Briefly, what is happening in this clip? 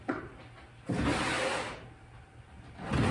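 Cedar picket jack-o'-lantern boxes being handled on a wooden workbench: two sliding scrapes of wood on wood.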